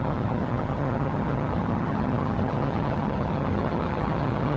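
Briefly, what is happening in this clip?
A vehicle engine running at idle with a steady low hum.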